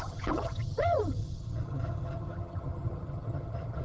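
Shallow creek water sloshing as a hand lets a smallmouth bass go, then a steady low wash of moving water.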